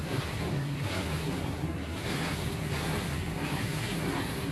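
Boat engine running steadily as a low drone while under way, with water rushing past the hull and wind buffeting the microphone.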